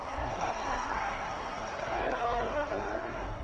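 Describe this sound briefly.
Four turboprop engines of a C-130 Hercules running as the aircraft taxis past.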